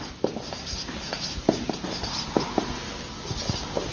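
Marker pen writing on a whiteboard: faint, irregular light taps and squeaky strokes of the felt tip as characters are written.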